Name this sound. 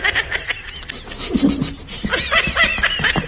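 laughter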